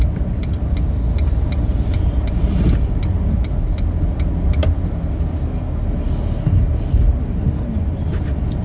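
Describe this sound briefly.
Car cabin noise while driving in city traffic: a steady low engine and road rumble, with light ticking and rattling over it.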